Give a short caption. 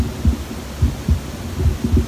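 Human heart sounds picked up through a stethoscope chest piece pressed on the bare chest: a steady rhythm of soft, low lub-dub thumps.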